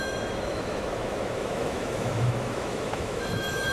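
Steady rushing storm wind close to a tornado on the ground. A steady high tone sounds briefly at the start and comes back near the end.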